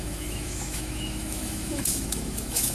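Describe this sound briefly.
Handling noise of a fish being reeled in and landed on a spinning rod.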